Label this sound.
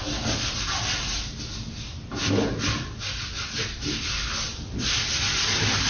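rag rubbing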